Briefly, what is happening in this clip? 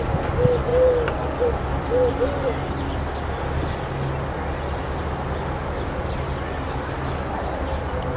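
Outdoor field ambience.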